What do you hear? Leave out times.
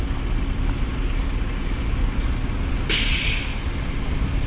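Steady low rumble of wind and road traffic.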